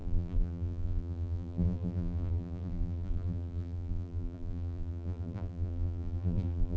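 Road and tyre rumble mixed with the engine of a 2006 Honda Accord automatic, heard from inside the cabin on the move, steady and deep, with a few faint ticks and a slight swell near the end.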